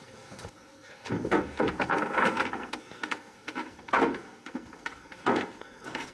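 A door being rattled and thumped: a jolting run of rattles and knocks, then three single thumps about a second and a half apart.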